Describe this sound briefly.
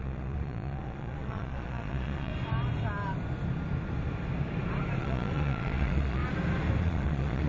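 Road traffic passing: engines of vans, trucks and motorcycles going by over a steady low rumble, with short horn toots now and then.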